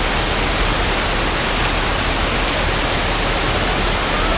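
Steady, even hiss with no distinct events, and a faint brief rising tone near the end.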